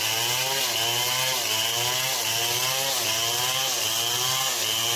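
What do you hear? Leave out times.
Stihl 070 two-stroke chainsaw running under load as it cuts through a palm trunk.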